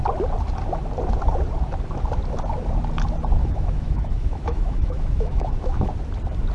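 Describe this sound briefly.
Choppy water lapping and slapping against the hull of a small Gheenoe skiff, with irregular splashy knocks and gurgles over a steady low rumble.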